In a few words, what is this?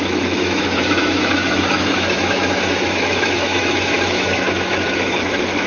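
combine harvester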